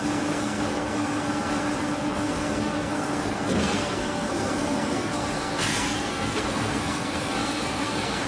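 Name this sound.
foundry machinery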